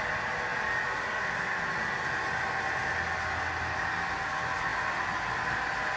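Model railway locomotive running on the layout: a steady, even whirring hum with no breaks.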